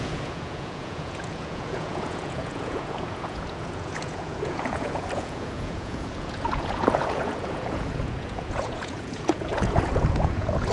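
Kayak paddle strokes splashing and dripping in calm river water, irregular splashes growing busier in the second half. A rush of rapids fades at the very start, and wind buffets the microphone near the end.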